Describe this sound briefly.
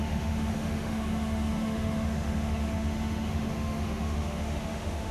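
Scania R500's 13-litre inline-six diesel idling steadily. It is heard first from inside the cab.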